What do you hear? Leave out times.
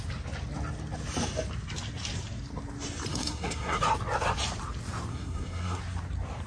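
Dogs moving about close by, panting, with a few faint whines and rustling and steps in grass.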